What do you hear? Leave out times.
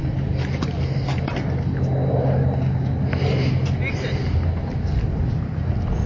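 Tennis balls hit by a racket and bouncing on a hard court.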